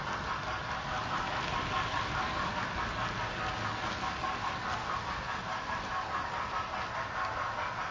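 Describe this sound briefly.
Model train running on its track, heard from a camera riding on the train: a steady rolling clatter of wheels on rails with a fast, even ripple.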